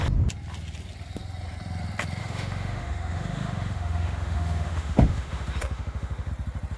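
Bajaj Pulsar motorcycle's single-cylinder engine running at low speed as the bike rolls in. After a single sharp knock about four and a half seconds in, it idles with a quick, even putter, and the engine stops just before the end.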